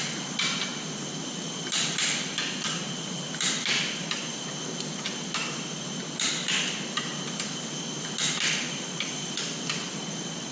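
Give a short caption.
Hand ratchet clicking in short, irregular bursts of a few sharp clicks each as the bolts are run down.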